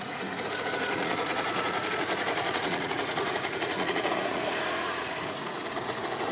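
Small outboard motor on a wooden boat running past with a fast, even buzz. It grows louder toward the middle and then fades as the boat moves away.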